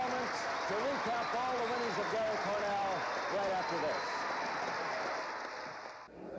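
Studio audience applauding, with excited shouts and cheers over the clapping. The applause dies down about six seconds in.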